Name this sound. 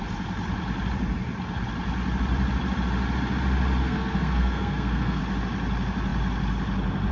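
diesel railcar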